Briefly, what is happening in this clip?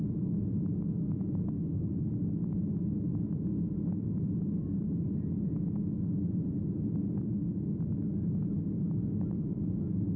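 Steady cabin noise of a jet airliner in flight, heard from a window seat over the wing: a deep, even rumble of engines and airflow with a faint steady whine above it.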